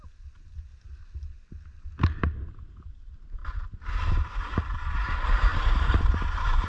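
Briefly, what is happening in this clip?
Skis sliding and scraping over snow at speed, with wind buffeting the microphone.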